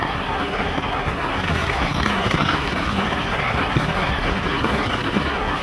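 Steady road and wind noise inside a moving vehicle, an even rush with no distinct events.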